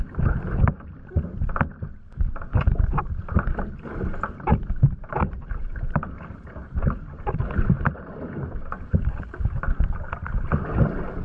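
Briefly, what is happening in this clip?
Water splashing and rushing along the hull and outrigger of a one-person outrigger canoe paddled hard through choppy water, with irregular splashes from the paddle strokes and the chop. Several heavier splashes come in the later part, the last as the canoe rolls over and capsizes.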